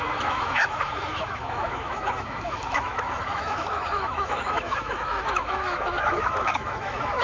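A large flock of hens clucking and chattering together, a continuous overlapping din, with short sharp sounds scattered through it, the loudest a little over half a second in.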